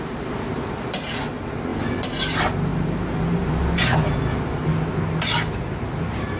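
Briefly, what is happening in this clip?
Metal spatula scraping and knocking against a large metal wok while tossing glass noodles and cabbage.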